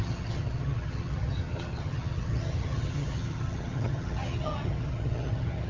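Steady low rumble of city street traffic, with a few brief voices over it.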